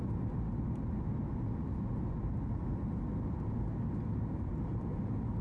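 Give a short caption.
Cabin noise inside a Boeing 737 MAX 8 descending on approach with flaps extended: its CFM LEAP-1B engines and the airflow make a steady low rumble with a faint constant hum over it.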